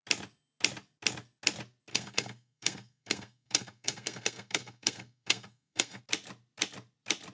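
Typewriter keys striking one at a time, about twenty clacks at an uneven two to three a second, as a line of text is typed out letter by letter.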